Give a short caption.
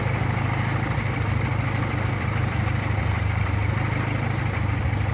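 Cessna 172's piston engine idling close by with the propeller turning, a steady low drone.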